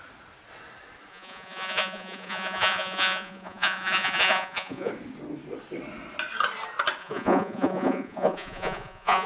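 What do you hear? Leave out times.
Glass jars clinking and knocking against each other and against the steel stand of a honey bottling machine as a filled jar is taken away and an empty one is set under the tap.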